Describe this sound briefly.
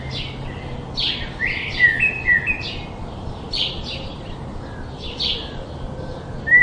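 Birds chirping and singing.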